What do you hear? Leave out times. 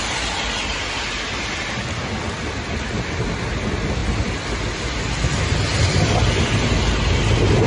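Heavy rain falling steadily on a wet street.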